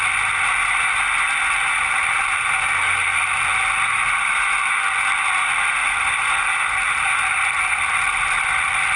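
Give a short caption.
Rotax Max 125cc two-stroke kart engine running hard at racing speed, heard from on board the kart, with other karts close by. It is a loud, steady drone with no let-up.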